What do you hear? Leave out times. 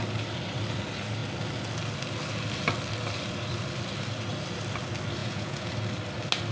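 Chopped onions sizzling in a nonstick frying pan as a spatula stirs them, with a few sharp clicks of the spatula against the pan. A steady low hum runs underneath.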